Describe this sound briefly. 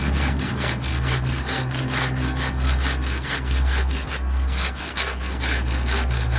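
Handsaw cutting through a wooden 2x4 with quick, even back-and-forth strokes, over a steady low rumble.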